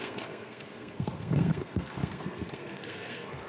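A cluster of dull knocks and thumps as a poster easel is carried in and set up, with one sharp knock about two seconds in.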